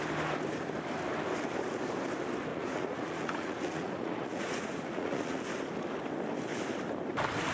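Wind rushing across the microphone over water splashing and lapping, a steady noise with gusts about once a second. The sound changes abruptly about seven and a half seconds in.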